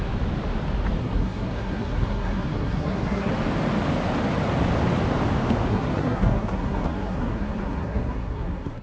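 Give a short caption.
Wind buffeting an action camera's microphone on a moving mountain bike.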